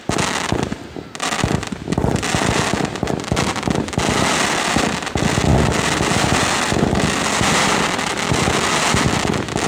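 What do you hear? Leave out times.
Fireworks going off in a rapid barrage.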